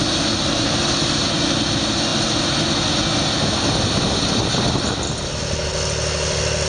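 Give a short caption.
Three farm machines in turn. First a Claas tractor with a trailer crossing stubble, an irregular rumble.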